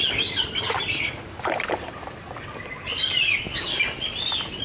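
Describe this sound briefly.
Ducklings peeping in bursts of high chirps.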